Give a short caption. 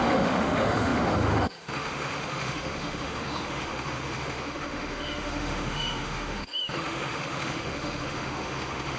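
Truck engine running steadily, a stock sound laid over the toy truck.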